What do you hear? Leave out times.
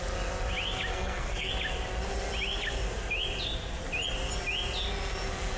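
Steady hum of a quadcopter drone's propellers overhead.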